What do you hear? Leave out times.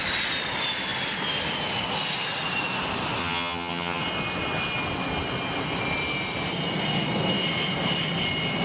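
F/A-18 fighter jet's twin jet engines running.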